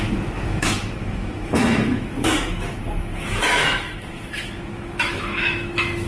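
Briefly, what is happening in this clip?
Clatter of kitchen work: a string of separate knocks and bangs.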